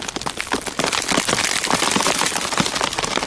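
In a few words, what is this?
hairbrush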